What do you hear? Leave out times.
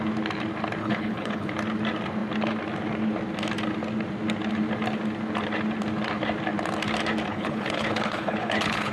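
Laser-cut wooden marble machine running: a steady electric-motor hum under a constant, irregular clatter of steel ball bearings rolling, hopping and dropping along the wooden tracks and steps.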